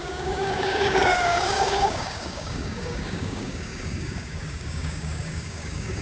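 Brushless electric RC boat motor (Traxxas Velineon 380) whining at speed for about two seconds, then cutting out abruptly, which the owner takes for the ESC's low-voltage cutoff. Afterwards only low wind rumble on the microphone.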